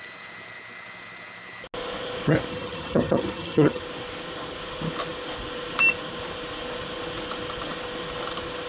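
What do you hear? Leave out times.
Prusa Mini 3D printer's stepper motors chirping and whirring in short bursts as the print head and bed move during a test print.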